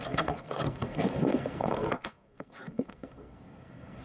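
Clicks and taps of a small clear plastic sling container being handled, ending with two sharp snaps a little over two seconds in.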